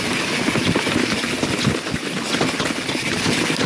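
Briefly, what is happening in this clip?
YT Jeffsy 27 mountain bike descending a rough trail at speed: tyres rolling over wet leaves, roots and rocks, with a dense, continuous clatter of knocks and rattles from the bike.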